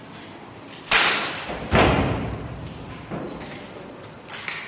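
Air gun fired twice, two sharp reports a little under a second apart, each echoing as it dies away, followed by a few fainter knocks.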